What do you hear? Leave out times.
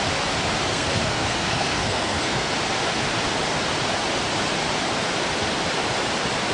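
A tall, narrow waterfall dropping into a pool at the foot of a rock gorge: a loud, steady rush of falling water.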